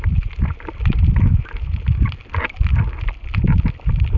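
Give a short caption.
Water sloshing and gurgling around a submerged camera while snorkeling, heard as muffled low surges with scattered clicks and crackles.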